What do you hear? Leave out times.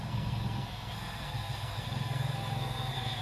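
A motor running steadily with a low hum and a high whine.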